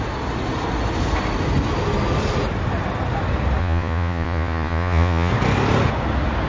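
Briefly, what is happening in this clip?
City street sound: traffic running steadily.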